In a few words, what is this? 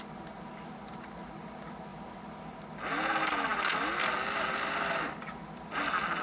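marble lift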